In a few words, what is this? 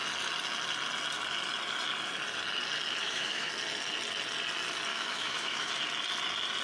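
aerosol can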